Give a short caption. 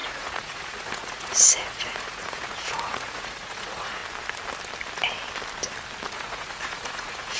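Steady rain ambience, a relaxation sound bed, with a few brief sharper high-pitched drops or splashes standing out.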